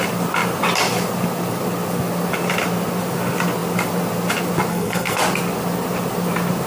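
Toy plastic plates and dish rack clicking and tapping lightly as a child handles them, with scattered small knocks; the sharpest comes about five and a half seconds in. A faint steady hum runs underneath.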